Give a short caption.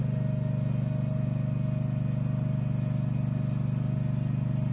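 Engine of a stand-on turf machine with a spiked roller attachment running steadily at a constant speed. It is loud and even, with a thin steady whine above the low hum.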